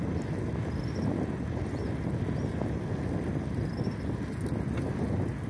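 Wind buffeting the microphone of a bike-mounted camera while riding a bicycle along an asphalt road: a steady low rumble of wind mixed with tyre and road noise.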